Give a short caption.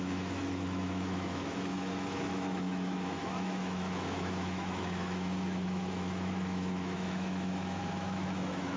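Kubota rice combine harvester's diesel engine running steadily under load as it cuts and threshes rice, with the threshing machinery adding a rough mechanical noise.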